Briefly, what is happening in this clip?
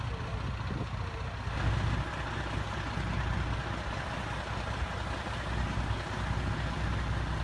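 Fire truck's diesel engine idling steadily with a deep, even rumble.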